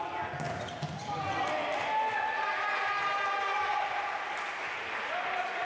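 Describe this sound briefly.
Futsal ball being kicked and bouncing on the hall's wooden court in play, with voices calling out across the hall.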